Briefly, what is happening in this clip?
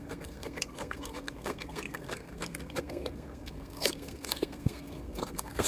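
Close-up eating sounds: crunching and chewing of food, with fingers rustling and scraping through sliced onion on a paper sheet, giving many small clicks and crackles over a faint steady hum.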